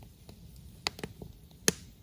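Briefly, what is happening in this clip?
Split firewood burning in a steel fire-pit ring, crackling with sharp, irregular pops.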